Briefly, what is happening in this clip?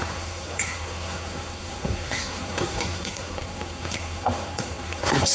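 Light scattered clicks and small handling noises of fingers working a small plastic toy piece close to the microphone.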